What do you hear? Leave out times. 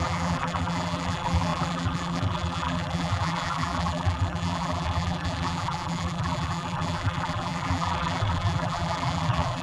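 Citilink ATR 72-600's Pratt & Whitney PW127 turboprop engine running steadily on the ground, its propeller turning. A continuous rumble carries a thin, high turbine whine.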